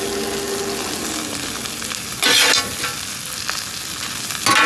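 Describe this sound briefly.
Steak, onions and peppers sizzling on a flat-top griddle. A metal spatula scrapes and clanks against the steel plate in four short bursts.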